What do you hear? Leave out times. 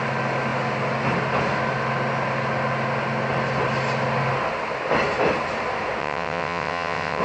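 Diesel railcar running along the track.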